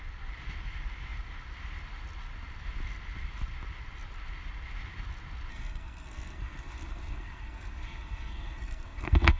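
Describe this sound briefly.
Road bike ridden at speed on a tarmac path: wind rushing over the microphone and tyre noise on the road.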